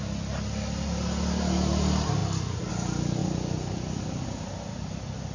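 A passing motor vehicle's engine. Its low rumble builds to a peak about one and a half seconds in, shifts pitch, then slowly fades.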